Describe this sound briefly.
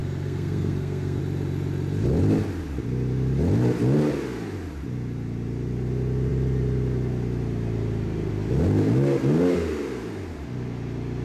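BMW 335i turbocharged 3.0-litre inline-six running through a TopSpeed Pro-1 aftermarket catback exhaust with 4-inch tips. It idles steadily and is blipped several times, each rev rising and falling quickly, with a stretch held at slightly raised revs.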